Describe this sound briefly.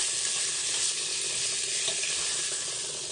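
Cubes of pork belly sizzling as they brown in a pot, with a steady frying hiss. A spatula stirring them gives a few light knocks and scrapes against the pot.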